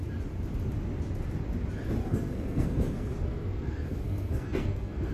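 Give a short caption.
A Bombardier Toronto Rocket subway train running, heard from inside the car: a steady low rumble of wheels on rail, with a few faint knocks from the track.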